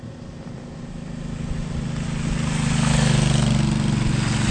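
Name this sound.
motorcycle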